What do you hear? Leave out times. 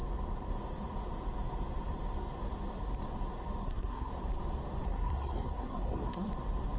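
Car driving along an unpaved dirt road, heard from inside the cabin: a steady low rumble of engine and tyres.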